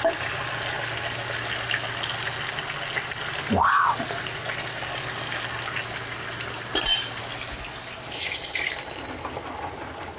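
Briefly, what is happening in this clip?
Chicken breast frying in sauce in a pan, a steady sizzle that slowly dies down.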